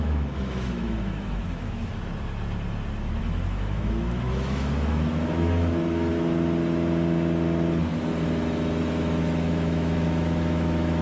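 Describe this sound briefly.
Engine of a Genie S65 telescopic boom lift running under hydraulic load as the boom is raised and extended.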